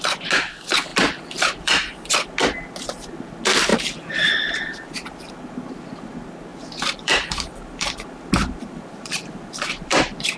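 A stack of Panini Mosaic football trading cards being flipped through by hand: irregular snaps and slides of card against card, with a short pause about halfway through.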